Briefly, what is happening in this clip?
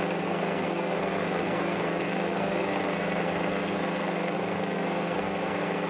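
Small multirotor drone's electric motors and propellers running at a steady hover, a constant buzzing hum that holds one pitch.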